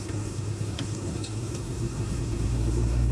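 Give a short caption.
Razor blade held between a mini lathe's cutting tool and a brass workpiece as the tool is fed in to touch off: a few faint ticks over a steady low hum.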